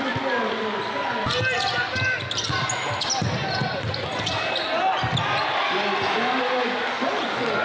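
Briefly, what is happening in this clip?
Basketball game sound in a gymnasium: a basketball bouncing on the hardwood floor amid indistinct crowd and player voices.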